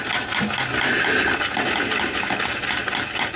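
Shaving brush being loaded on a puck of shave soap: faint scrubbing of bristles on the soap with irregular light clicks, several a second.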